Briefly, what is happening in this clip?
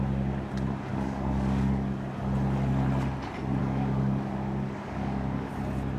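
A boat's engine running steadily.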